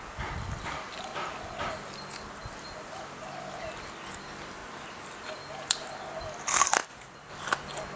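Close-miked eating sounds: chewing and small clicks from handling fresh vegetables and chilli dip, with one louder short burst about six and a half seconds in.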